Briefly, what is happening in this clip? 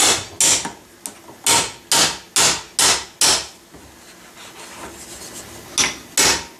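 Steel hammer striking a 3/8 inch metal rod in a bench vise, driving it down into a brass strip to form the strip into a U shape.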